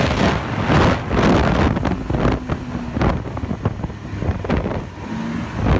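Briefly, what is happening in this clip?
Snowmobile riding along a trail, its engine under heavy wind rush on the microphone.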